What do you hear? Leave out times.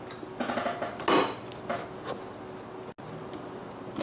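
Spoon and tableware clinking against a ceramic bowl and plates during a meal.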